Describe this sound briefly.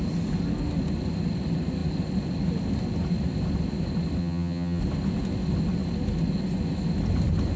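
Jet airliner's engines and cabin noise heard from inside the cabin as the plane taxis on the ground: a steady low rumble with a faint steady hum over it.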